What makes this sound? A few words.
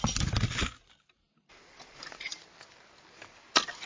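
saw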